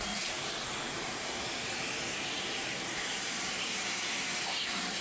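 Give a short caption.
Small vacuum running steadily through a crevice nozzle, drawing loose cut thread fluff off stitch-erased embroidery.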